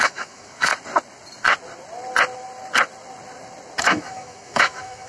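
A kitchen knife chopping through ginger onto a wooden cutting board: about ten sharp knocks at an uneven pace.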